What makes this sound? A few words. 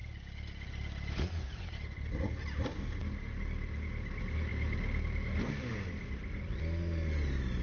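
motorcycle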